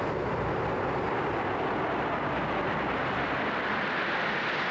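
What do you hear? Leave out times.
A large formation of jet fighters flying overhead: steady jet engine noise.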